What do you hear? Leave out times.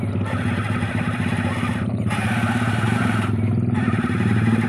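A toy-grade RC crawler's electric motor and gearbox whirring steadily as the truck drives through shallow water in a ditch, over a hiss of churned water that breaks off briefly several times.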